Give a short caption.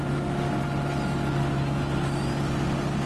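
Volvo mini excavator's diesel engine running steadily under working load.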